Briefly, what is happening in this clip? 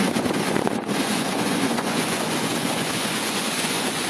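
Heavy storm surf breaking and foaming over a rocky shore, with strong wind rushing over the microphone: a loud, steady wash of noise.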